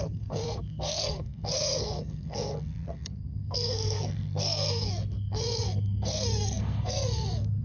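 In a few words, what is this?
skunk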